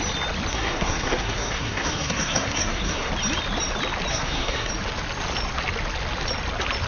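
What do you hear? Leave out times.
Stream water trickling and flowing steadily.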